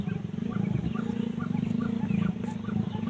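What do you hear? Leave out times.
Wild birds calling in the canopy.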